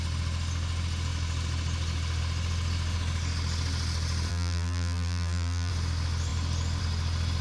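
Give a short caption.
Yanmar compact diesel tractor running steadily at constant speed while driving a rotary cutter (bush hog) through pasture grass. It grows gradually louder as it comes closer.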